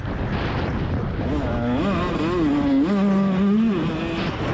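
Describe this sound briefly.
Dirt bike engine revving up and down as it is ridden round the motocross track.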